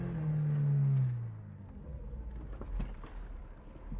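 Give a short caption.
Lada Niva's engine revving hard in the mud, heard from inside the cabin. The pitch climbs, holds high.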